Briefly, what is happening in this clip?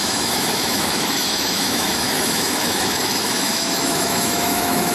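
Airbus EC135 trauma helicopter running on the ground.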